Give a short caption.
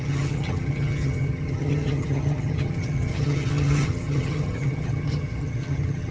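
Claas Axion 850 tractor engine running steadily with a Kuhn Varimaster reversible plough in tow.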